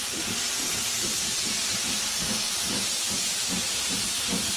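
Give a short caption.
Steam hissing steadily from the standing steam locomotives, LMS Black 5 45407 and BR Standard 4 76079.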